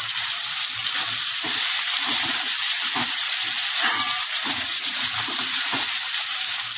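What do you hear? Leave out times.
Boiled giant taro cubes sizzling as they fry in hot oil in a metal kadai, with a spatula knocking and scraping as it turns them.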